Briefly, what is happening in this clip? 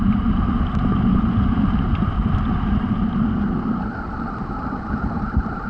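Steady motor hum with rushing water noise, as picked up underwater, with a few scattered clicks.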